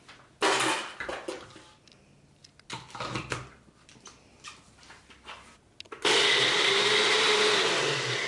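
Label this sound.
blender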